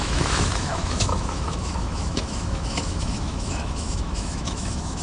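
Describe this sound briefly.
A steady low rumble.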